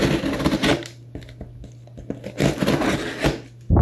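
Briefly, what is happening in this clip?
A multitool knife blade slitting packing tape along a cardboard box's seams: scratchy tearing and crinkling of tape and cardboard in a few stretches, broken up by knocks as the box is handled.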